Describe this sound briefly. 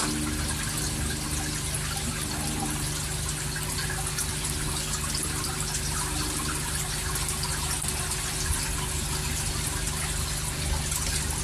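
Water trickling and dripping in a koi grading bowl over a steady low hum.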